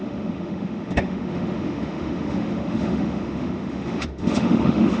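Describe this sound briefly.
Pickup truck engine idling steadily.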